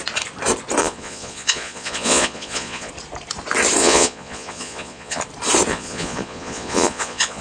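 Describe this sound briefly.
Two people eating noodles close to the microphone: irregular wet slurps of noodle strands being sucked in.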